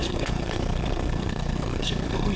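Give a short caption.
Small hammer driving a ceremonial nail into a banner's wooden flagstaff.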